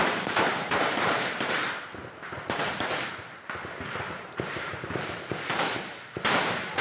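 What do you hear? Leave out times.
Sustained rifle and automatic gunfire in a firefight: rapid overlapping shots in long bursts, broken by short pauses.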